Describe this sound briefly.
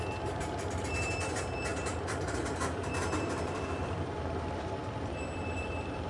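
Freight train of covered grain hopper cars rolling slowly past behind EMD diesel locomotives, with a steady low engine hum.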